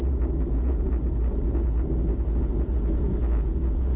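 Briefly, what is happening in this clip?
Wind buffeting the microphone and road-bike tyres rumbling over rough asphalt while riding: a loud, steady low rumble with scattered small knocks from bumps in the road.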